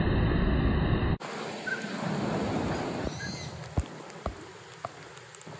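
A steady noisy rush cuts off abruptly about one and a half seconds in. After it comes quiet outdoor background with a few faint, short bird chirps and several light ticks.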